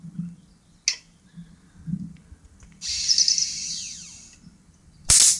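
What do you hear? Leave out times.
High-voltage sparks from a Mitsubishi CRT monitor's flyback output jumping the gap to the grounded steel chassis.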